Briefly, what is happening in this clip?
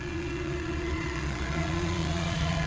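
Engine of a lifted Toyota 4x4 truck crawling slowly up a rutted sand climb, a steady engine note that grows louder as the truck comes close and passes.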